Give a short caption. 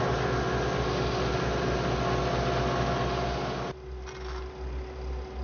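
Heavy diesel engine running steadily with a low pulsing throb and a constant hum.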